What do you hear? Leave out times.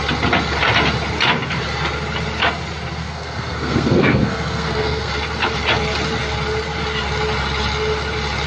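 Kobelco SK07 crawler excavator's diesel engine running steadily while it digs mud.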